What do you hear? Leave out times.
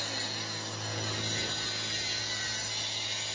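Angle grinder running steadily as its wheel cuts into a brick chimney wall along the roof flashing, throwing up masonry dust.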